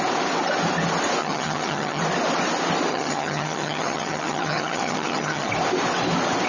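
Heavy rain falling steadily on a corrugated zinc roof, a constant even hiss dotted with single drop hits.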